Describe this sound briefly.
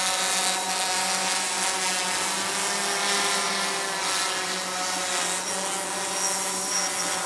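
Quadcopter drone flying.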